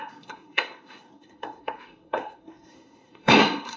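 Metal utensil clinking against a cooking pan: a series of sharp taps, then a louder clatter about three and a half seconds in.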